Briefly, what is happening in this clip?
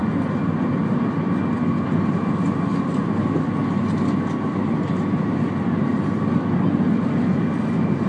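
Cabin noise of a 200 Series Shinkansen running at speed: a steady low rumble of the train on the track, with a faint steady high tone and a few light clicks.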